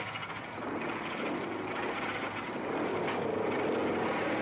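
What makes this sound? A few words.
motorcycle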